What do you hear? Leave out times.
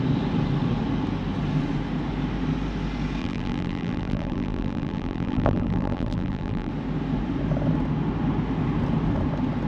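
A car being driven, with a steady low rumble of engine and road noise.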